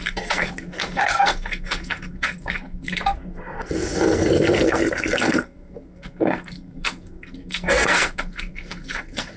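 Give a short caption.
Close-up eating sounds of Korean cold noodles (naengmyeon).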